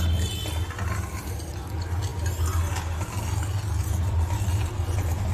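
Steel ladle stirring milk in a steel kadai and scraping the sides of the pan, with a short metallic clink just after the start, over a steady low hum.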